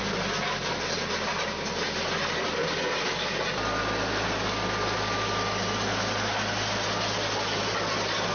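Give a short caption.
TYM T474 compact diesel tractor running steadily under load while it pulls a land plane, with the rasp of loose dirt being dragged and scraped by the plane's steel blades. The engine note jumps to a different pitch several times along the way.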